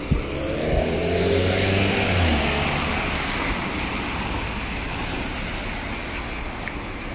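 A small car drives past on a wet road. Its engine note falls in pitch as it goes by, and its tyres hiss on the wet asphalt, fading slowly. Two sharp knocks come just before it.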